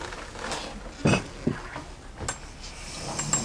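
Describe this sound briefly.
Bowls and dishes clinking and clattering on a small low dining table as it is carried in and set down on the floor, with a series of sharp knocks.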